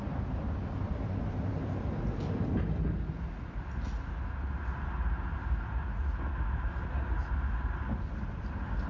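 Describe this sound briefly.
Field-recording soundscape: a continuous deep rumble with a steady higher hum that comes and goes in stretches, and a few faint ticks.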